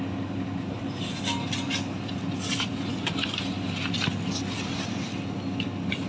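Light rustling and small clicks of goods on a shop shelf being handled and brushed against, mostly in the middle, over a steady low hum.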